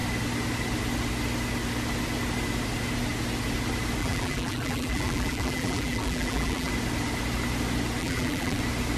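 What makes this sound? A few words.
room tone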